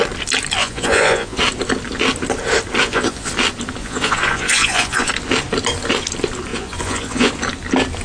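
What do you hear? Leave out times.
Close-miked eating of wide hand-pulled noodles.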